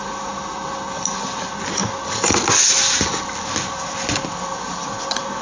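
Several sharp clicks and light knocks as a rifle scope in a Sauer universal quick-release mount is handled and lifted off the rifle. A brief rustle comes just after the loudest click, about two and a half seconds in.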